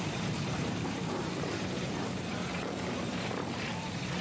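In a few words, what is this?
car engine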